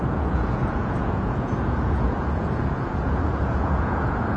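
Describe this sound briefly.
Steady road traffic noise from a city street.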